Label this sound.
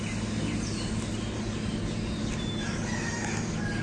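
rooster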